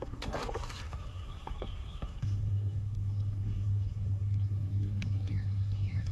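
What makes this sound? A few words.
kayak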